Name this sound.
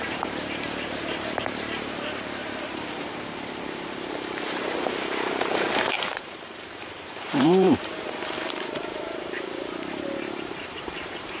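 swamp ambience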